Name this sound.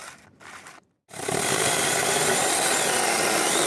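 chainsaw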